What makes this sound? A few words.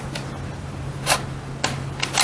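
camera handling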